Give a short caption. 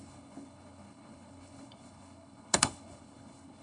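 Switches and knobs on a Su-27's Block 480-I PAROL IFF control panel being worked by hand.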